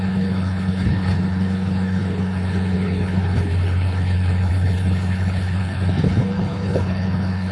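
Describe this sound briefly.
Volvo MC70C skid steer's diesel engine running steadily as the machine lifts a stack of lumber boards on its pallet forks. A few sharp knocks now and then.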